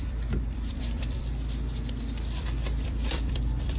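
A paper mail envelope being handled and opened by hand, a faint rustle with small scattered clicks over a steady low hum, and one sharp click about three seconds in.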